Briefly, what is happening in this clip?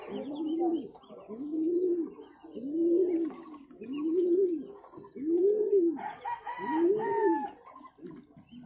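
Birds calling.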